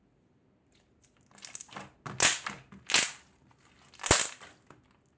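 Clear metallic slime squeezed and squished between fingers: a run of crackly, wet squishing noises that starts about a second in, with three loud squishes close together in the middle.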